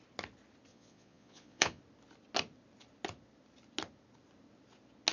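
Panini Prizm basketball cards being flipped off a stack by hand, each card giving a short, sharp snap; about six snaps at uneven intervals of roughly a second.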